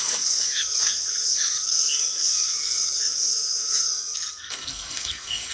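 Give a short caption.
Birds chirping, many short calls throughout.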